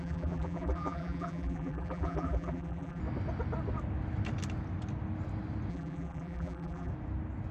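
Chickens clucking as they feed, a run of short, quick clucks in the first half, over a steady low background noise.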